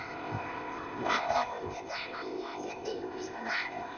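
Children's voices: girls talking, with the bright, high pitch of young speakers.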